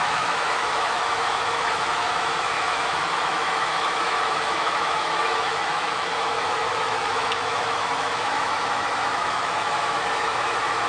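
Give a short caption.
Honda CBR650F's inline-four engine idling steadily.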